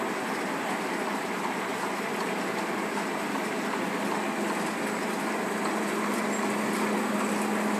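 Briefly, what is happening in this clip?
Two-side gusset plastic bag making machine running, a steady mechanical noise with a constant hum as film feeds over its rollers.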